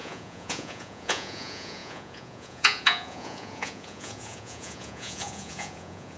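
Short metallic clinks and taps of a 10 mm wrench working bolts on an engine's oil pickup tube, with a loud pair of clinks about two and a half seconds in and lighter ticks after.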